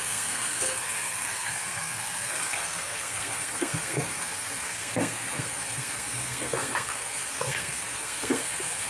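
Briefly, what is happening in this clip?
Chopped tomatoes, onion and green chillies sizzling in oil in a non-stick kadhai as a steel spatula stirs them.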